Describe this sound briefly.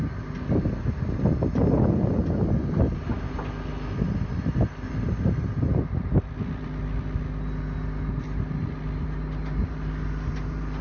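Boom truck engine running to power its crane while a tile pallet is lifted.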